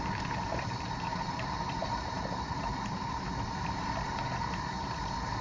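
Coffee maker running while it brews: a steady hum with a constant higher tone over a low rumble, and scattered faint ticks.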